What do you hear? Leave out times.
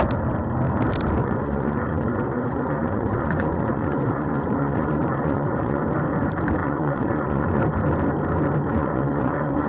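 Steady rumble of road and wind noise on the move.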